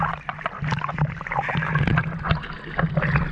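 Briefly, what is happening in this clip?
Seawater sloshing and splashing against a waterproof action camera held at the surface during an open-water swim: a continuous choppy wash with many small splashes.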